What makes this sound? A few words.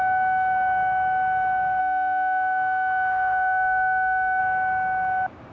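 tone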